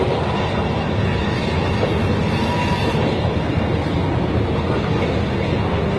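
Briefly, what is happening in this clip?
Freight train of covered hopper cars rolling past, its wheels running steadily on the rails.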